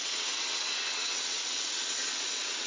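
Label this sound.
table saw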